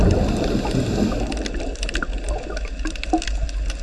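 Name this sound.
scuba bubbles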